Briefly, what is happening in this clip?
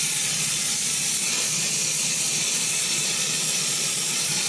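A few clicks and light knocks.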